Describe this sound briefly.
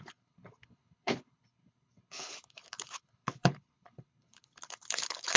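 Wrapping on a box of trading cards and its packs being torn open and crinkled by hand, in several irregular bursts of tearing and rustling with small clicks and handling noises between.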